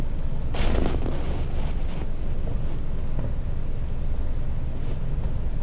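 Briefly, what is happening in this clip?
Steady low hum of room noise.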